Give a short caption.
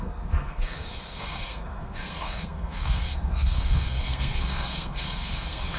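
Aerosol spray-paint can hissing in long bursts with short pauses between them as the nozzle is pressed and released, over a low rumble.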